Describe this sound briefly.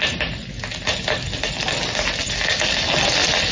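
Split green chilies sizzling in hot ghee and oil with a tempering of cumin, mustard and fenugreek seeds, stirred with a spoon in a stone pot.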